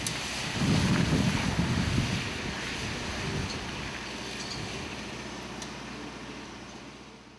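Outdoor ambience with wind on the microphone: a low, gusty rumble that is loudest for a second or two about half a second in, then fades out near the end.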